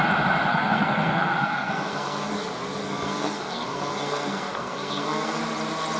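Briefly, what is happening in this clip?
Rolling noise of a passenger train hauled by an electric locomotive, wheels on rails, moving away.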